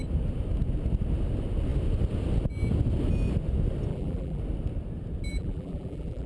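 Airflow buffeting the microphone in paraglider flight, a steady low rumble, with four short high beeps from the flight variometer scattered through it.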